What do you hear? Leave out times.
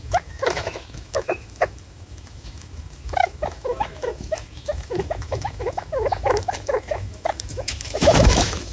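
Spurfowl beaks pecking seed off a wooden tree stump: faint, rapid clusters of small taps and ticks.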